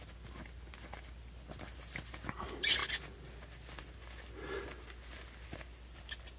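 Close handling of an action figure: its cloth jacket rustling and scraping against the plastic as it is worked on, in faint scattered touches, with a sharp scratchy rustle about three seconds in and a shorter one around six seconds in.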